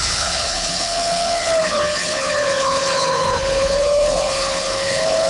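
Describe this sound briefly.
CBR 1.5 desktop CNC router running a job, a steady high motor whine with overtones.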